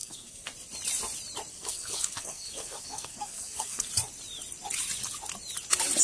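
Chickens clucking, with many short high chirps. Near the end a louder rush of noise begins.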